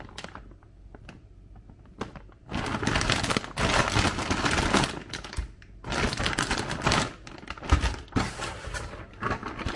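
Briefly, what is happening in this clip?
Frozen-food packaging handled in the hands: a cardboard box turned over and a plastic bag of frozen calamari rings crinkling and rustling, in irregular bursts.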